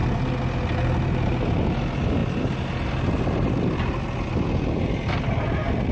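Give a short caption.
JCB 3DX backhoe loader's four-cylinder diesel engine running under load as the backhoe digs and dumps sand, with irregular rushes and clanks from the bucket and arm.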